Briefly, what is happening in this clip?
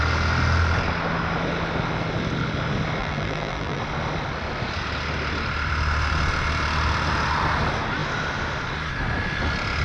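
A vehicle running: a steady noisy rumble with a low engine hum that shifts up and down in pitch.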